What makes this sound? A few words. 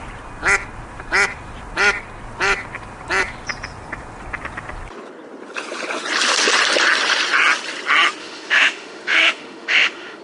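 duck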